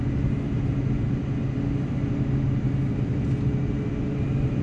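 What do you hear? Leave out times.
Case IH Puma 240 CVX tractor's six-cylinder diesel engine running steadily, heard from inside the cab, a low drone with a faint higher whine over it.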